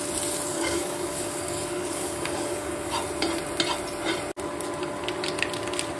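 Metal spoon stirring and scraping sliced cabbage, capsicum and onion frying in a nonstick pan, with small clicks of the spoon against the pan over a steady sizzle. The sound cuts out for an instant about four and a half seconds in.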